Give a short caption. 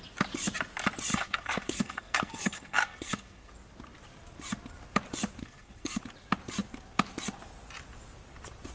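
Hand-pump vacuum oil extractor being worked.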